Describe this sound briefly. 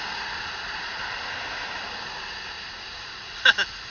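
Freight train of covered hopper cars rolling past, a steady rumble of wheels on rail with a thin high whine.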